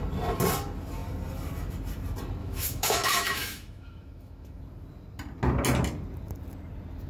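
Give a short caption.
A knife blade prying at the round lid of a square metal tin.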